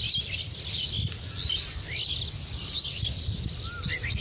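Pondside ambience: a steady high-pitched insect drone with scattered short bird chirps, over irregular low thuds.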